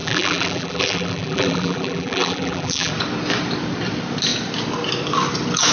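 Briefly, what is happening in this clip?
Tortilla chips crunching as a person bites into them and chews, the chips scooped full of rice.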